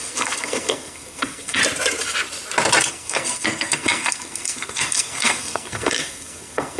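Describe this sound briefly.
Scattered small clicks, taps and scrapes of hands and a screwdriver working the screw terminals of a plastic bulb holder and handling its wires.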